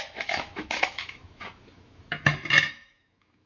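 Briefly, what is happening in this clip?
Kitchen scissors cutting open a cooked king crab leg: a quick, irregular run of sharp snips and shell cracks.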